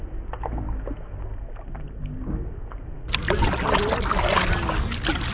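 Water sounds around a canoe being paddled: low rumble with scattered small splashes and drips. About halfway through, it cuts abruptly to louder, closer splashing.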